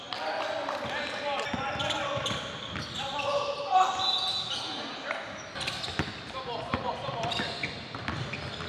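Indoor basketball game: players' indistinct voices and shouts over a ball bouncing on the gym floor, with sharp knocks scattered through.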